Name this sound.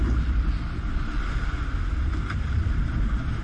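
water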